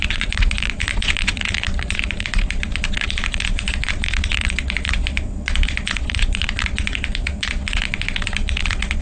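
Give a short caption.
Continuous fast typing on a jris65 65% custom mechanical keyboard fitted with Cherry MX Black linear switches, a polycarbonate plate, Poron plate and case foam, and GMK Retro Muted keycaps.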